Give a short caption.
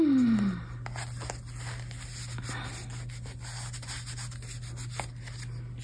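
Paper being torn by hand and handled.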